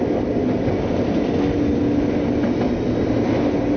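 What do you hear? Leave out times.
Ex-Eidan 3000-series electric train running along single track, heard from the front cab: steady running noise of wheels and motors.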